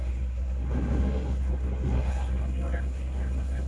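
Safari ride vehicle driving along its track, a steady low rumble of engine and road noise, with faint voices of other riders about halfway through.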